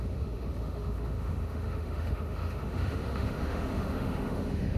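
Tractor engine running steadily as it moves slowly along the paddock.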